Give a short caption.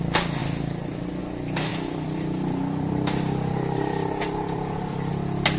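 Branches being cut back by hand: about six sharp snips or cracks at irregular intervals, over a steady low hum.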